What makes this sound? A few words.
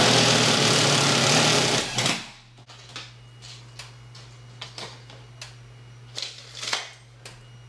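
cordless drill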